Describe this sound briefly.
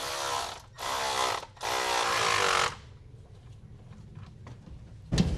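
Hand ratchet clicking in several short bursts with quiet gaps between them, driving the bolts of a new thermostat housing on a Detroit DD13 engine.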